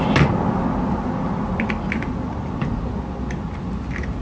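One sharp click about half a second in, then a few faint light ticks: small hand tools (tweezers and a soldering iron tip) touching the car radio's metal cage and circuit board during soldering of the cage lugs.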